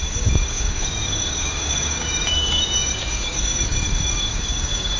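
Riding noise from a moving bicycle's camera: a steady low wind rumble on the microphone over tyre hiss on a wet road, with a few faint steady high tones.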